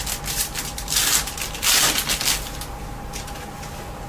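Trading card pack wrapper crackling as gloved hands tear it open, with one loud rip about two seconds in, then only faint handling.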